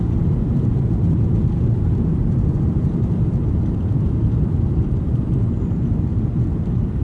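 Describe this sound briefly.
Inside the cabin of a Boeing 737-800 climbing out after takeoff: a steady low rumble from its CFM56 turbofan engines and the rushing air, easing off slightly over the span.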